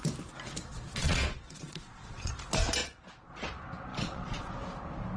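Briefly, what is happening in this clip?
Ratchet tie-down straps being released from around an ATV tire.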